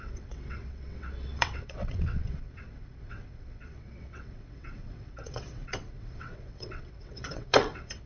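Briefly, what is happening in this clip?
Plastic magnetic stick-and-ball construction toy pieces clicking together as they snap into place and tapping as they are set down on a table: scattered, irregular sharp clicks with quiet stretches between.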